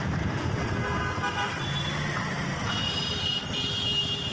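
Busy city street traffic: engines running, with vehicle horns honking. A short horn sounds about one and a half seconds in, and a longer, higher horn starts about three seconds in.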